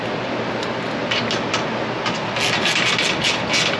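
Hand ratchet clicking in short bursts, about three or four a second, as the bed rack's load-bar bolts are tightened; it starts about a second in and grows louder from about halfway.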